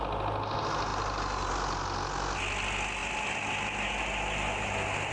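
Tractor diesel engine running steadily under load, belt-driving a wheat thresher. A higher hiss from the thresher's drum and belts joins about halfway through.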